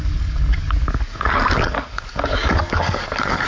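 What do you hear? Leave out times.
Wind rumbling on the microphone of a camera carried on a moving bicycle.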